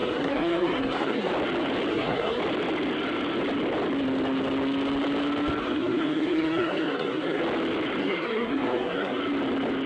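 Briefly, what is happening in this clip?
Sport bike's inline-four engine, picked up by a phone inside the rider's helmet while riding, under constant wind and road rush.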